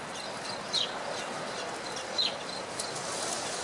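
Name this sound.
bird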